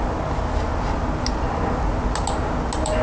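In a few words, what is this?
keyboard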